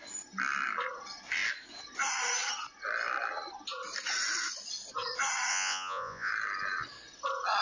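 Short animal calls repeated about every half second to a second, alternating between a lower and a higher note.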